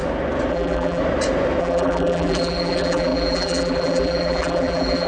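Steady mechanical background noise that grows slowly louder, with scattered light clicks and a thin high whine that starts about two and a half seconds in.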